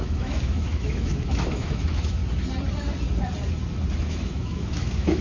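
Busy supermarket ambience at the checkout line: a steady low rumble of the store with faint, indistinct chatter of shoppers.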